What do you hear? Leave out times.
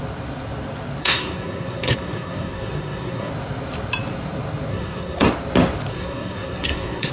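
Sharp plastic clacks as condiment bottles are handled and set down on a kitchen counter.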